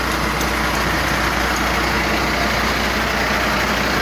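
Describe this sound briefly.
A recovery truck's diesel engine idling steadily close by.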